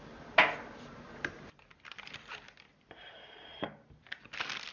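Food being set down on a ceramic plate: a sharp knock with a short ring, a couple of lighter knocks, then a paper bag rustling and crinkling near the end.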